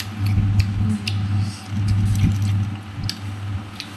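Bites into and close chewing of crisp green mango slices: a scatter of sharp crunching clicks, over a steady low hum.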